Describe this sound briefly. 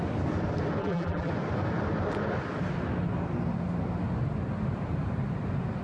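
MTR Island Line M-Train running through the tunnel.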